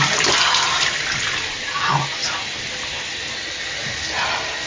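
Water running from a sink tap into the basin, louder in about the first second, then a steadier, softer flow.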